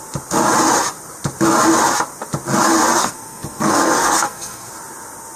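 A stack of die-cut model-rocket fins pulled across fine sandpaper in four rasping strokes about a second apart, stopping about four and a half seconds in. This is the fin edges being sanded even and square.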